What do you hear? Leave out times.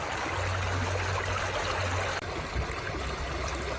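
Shallow rocky stream flowing: a steady rush and trickle of water over stones.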